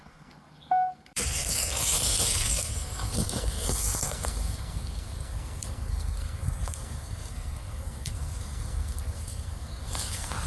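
A short beep about a second in, then rustling and crunching as someone moves through dry leaf litter and bamboo grass, with scattered sharp snaps of twigs or stems.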